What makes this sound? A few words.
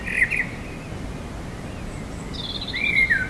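songbird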